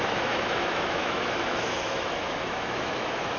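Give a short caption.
A convoy of heavy trucks drives slowly past, engines and tyres running steadily.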